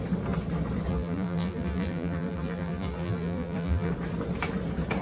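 Pork and its sauce boiling in a wide steel wok over a strong charcoal fire, a steady bubbling and sizzle, with a few light clicks as the wooden spatula stirs against the pan.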